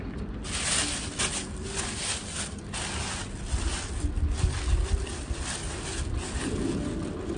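Plastic bag crinkling and rustling as handfuls of dried deodeok root peels are pulled out of it, in irregular bursts starting about half a second in.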